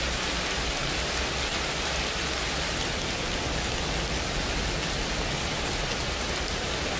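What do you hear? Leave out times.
Steady rain noise: an even hiss with faint scattered ticks of drops, unchanging throughout.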